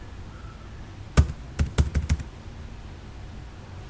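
Computer keyboard keystrokes: a quick run of about seven key clicks in about a second, typing a terminal command.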